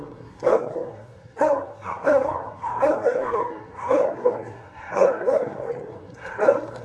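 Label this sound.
dog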